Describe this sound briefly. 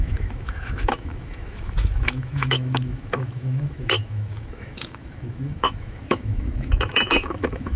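Scattered light clinks and taps, a dozen or so irregular strikes of small hard objects.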